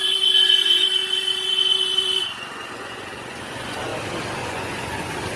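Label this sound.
vehicle horn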